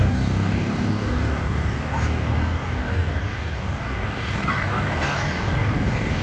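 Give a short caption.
Indistinct background voices over a steady low engine rumble.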